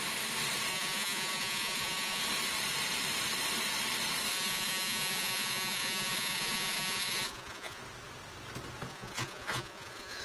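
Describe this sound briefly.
Static hiss of white noise from a Sony KLV-32BX300 LCD TV's speakers while it is tuned to an empty channel with no signal.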